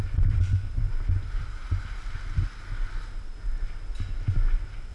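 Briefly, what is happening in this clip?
Footsteps and handling knocks on a concrete floor.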